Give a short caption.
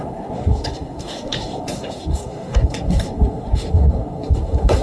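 Paper shopping bags, a cardboard cake box and small wrapped packaging being handled and unpacked.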